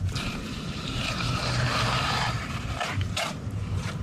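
Kitchen knife slicing through a raw fish fillet on a plastic cutting board: a scratchy rasp for about two seconds, then two sharp taps of the blade on the board about three seconds in.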